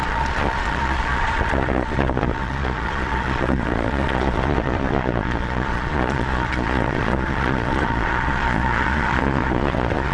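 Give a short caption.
Steady wind rushing over the microphone of a track bicycle riding at speed, with a thin high whine running through it.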